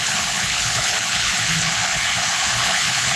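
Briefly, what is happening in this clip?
Nimki dough strips deep-frying in hot oil in a kadhai: a steady sizzling hiss.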